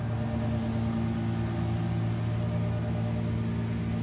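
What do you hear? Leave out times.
Truck engine idling steadily, a low even hum.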